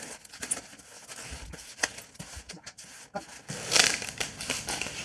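Knife slitting the packing tape on a polystyrene shipping box: scattered small clicks and scrapes. About three and a half seconds in comes a short rustling, scraping burst as the polystyrene lid is pulled off, and a second shorter one about a second later.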